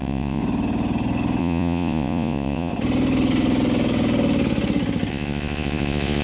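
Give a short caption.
Small engine of an auto-rickshaw running with a steady, rhythmic beat while the three-wheeler works through deep mud.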